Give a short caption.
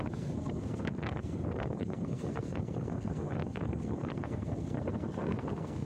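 Wind buffeting the microphone steadily, over the noise of rough sea surf breaking on the beach.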